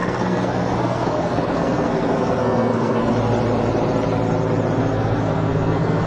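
Indian Air Force helicopter flying overhead: a loud, steady drone of rotor and engines.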